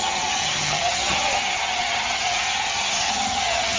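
Two electric sheep-shearing machines running steadily: overhead hanging motors drive the handpieces, whose comb and cutter clip through the fleece with an even buzz and a steady hum.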